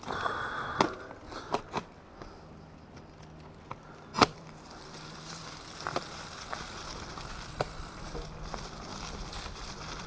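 Mountain bike rolling along a singletrack covered in dry leaves and loose stones: tyres crackling over the leaves, with scattered clicks and knocks from the bike, the sharpest near four and a half seconds in, and a brief squeal about half a second in.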